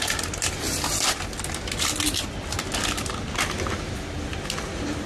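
Plastic snack packets crinkling and crisps crunching as two people eat, a string of irregular crackles and clicks with the loudest about a second in. A low steady rumble runs underneath.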